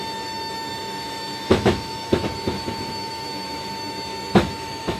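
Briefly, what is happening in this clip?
Sharp clicks of toggle switches being worked on an MC-130J's cargo-compartment control panel, two of them loud and several smaller, over the aircraft's steady high-pitched whine.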